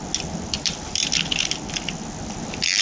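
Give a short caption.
Light metal clicks from hand tools working on a snapped-off grease zerk at the bottom of a mini excavator's dipper stick.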